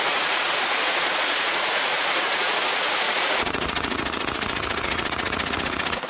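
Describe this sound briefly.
Automatic gunfire: long, rapid strings of shots from several different firearms in turn, including a submachine gun, a belt-fed machine gun and a drum-fed pistol, with sudden changes in sound between them.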